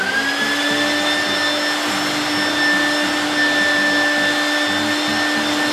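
Vacuum cleaner running through a hose held over HO-scale model railroad track, sucking up loose ballast. Its motor starts with a rising whine just after the start, runs steadily, and drops in pitch near the end.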